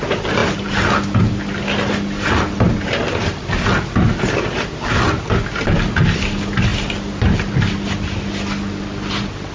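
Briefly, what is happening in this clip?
Hands handling a ball of soft yeast bread dough on a silicone mat: irregular soft pats, slaps and thuds as it is lifted, turned and set down.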